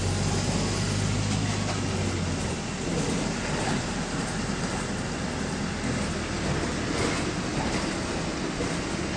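Cabin noise on the upper deck of a Volvo B5LH hybrid double-decker bus in motion: a steady rumble of drive and road with rattles from the fittings. A low hum drops out about two and a half seconds in.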